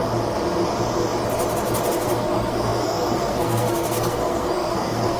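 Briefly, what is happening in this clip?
Steady hiss of a hot air rework station blowing to heat the CPU and soften its glue.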